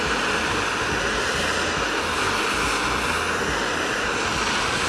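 Handheld gas torch burning with a steady rushing hiss as its flame heats the thread-locked nut on a hydraulic cylinder rod to loosen it.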